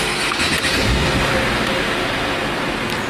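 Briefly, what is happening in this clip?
A 2012 Mercedes-Benz E350's V6 engine is started.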